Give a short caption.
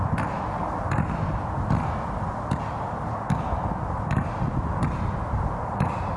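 A 200-shot firework cake firing single shots in a steady sequence.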